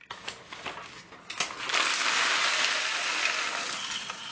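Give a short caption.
Small gravel stones clattering and rattling against hard plastic toy trucks and an excavator bucket as they are scooped and poured. The clatter comes in long dense stretches with brief pauses.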